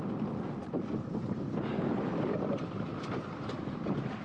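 Wind buffeting the microphone and water rushing past an open panga's hull as it runs through choppy seas, a steady loud rush with a few short knocks.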